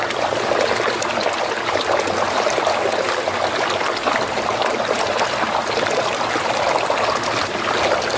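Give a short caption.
Steady rushing and churning of water swirling down a whirlpool hole.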